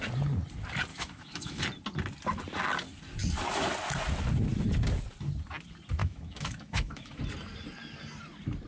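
A cast net thrown from a boat: knocks and rustles as it is handled, then a short noisy splash as it lands on the water about three and a half to four and a half seconds in.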